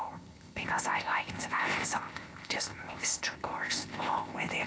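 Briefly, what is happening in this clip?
Close-up, unintelligible ASMR whispering.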